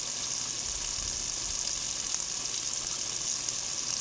Sound effects > Objects / House appliances
For this upload I placed a Rode M5 microphone (connected to a Zoom H4n multitrack recorder) roughly 18 inches away from a faucet with water running out of it, into a metal kitchen sink. I then used Audacity to normalize the audio and prepare it for sharing with the world.